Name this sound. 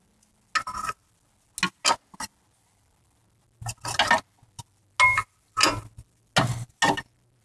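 pliers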